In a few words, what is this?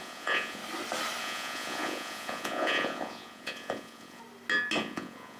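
frying food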